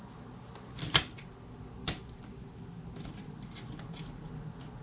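Hard plastic dash-bezel parts clicking and tapping as they are handled and worked apart: two sharp clicks about a second apart, then a run of lighter ticks, over a steady low hum.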